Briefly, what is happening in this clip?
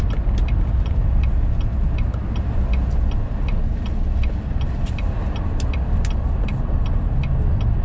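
Car driving on a snowy, slushy road, heard from inside the cabin: a steady low rumble of engine and tyre noise.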